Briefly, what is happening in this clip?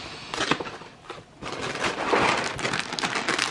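Spoons and ceramic bowls clinking and knocking on a table, a few strikes with a short ring.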